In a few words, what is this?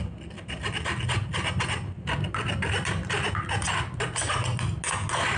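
spoon on strainer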